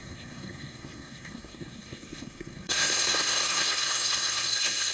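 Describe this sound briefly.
A wood cooking fire under a pot of simmering broth: steady hissing with scattered crackles and sharp clicks. The sound comes in short pieces that start and stop abruptly.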